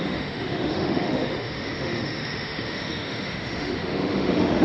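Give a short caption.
Hand-held gas torch burning with a steady roaring hiss, swelling and easing several times as the flame is swept back and forth over polyethylene boards to flame-treat their surface for gluing.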